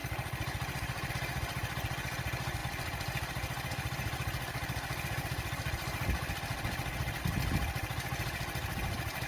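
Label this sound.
vehicle engine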